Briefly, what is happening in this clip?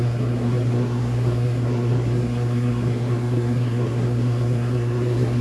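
Steady low machine hum, like a small motor or fan running, even throughout.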